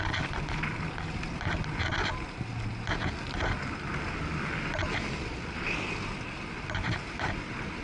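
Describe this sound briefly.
Muffled ride noise from an action camera in a waterproof housing on a moving bicycle: irregular clicks and rattles from the bike and housing over the road surface, over a steady hiss of city traffic.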